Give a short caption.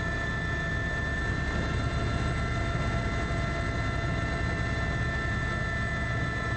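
Eurocopter AS350 B3 helicopter in cruise flight, heard from inside the cabin: a steady turbine whine made of several high tones over the rapid low chop of the main rotor.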